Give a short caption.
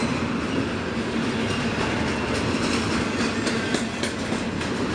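Double-stack intermodal freight cars rolling past: a steady rumble of steel wheels on rail, with scattered clicks over the rail joints.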